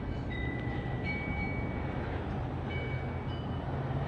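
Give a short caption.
Hanging metal wind chime ringing irregularly, several clear tones struck one after another, over a steady low rumble of wind.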